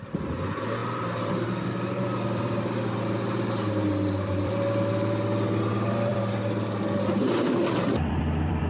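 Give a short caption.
Doosan 140 wheeled excavator's diesel engine running under hydraulic load while it digs and loads soil.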